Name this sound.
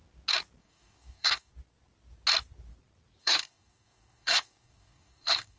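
clock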